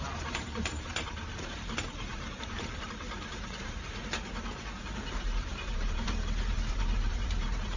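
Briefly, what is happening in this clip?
Chain-type tongue depressor quality control machine running.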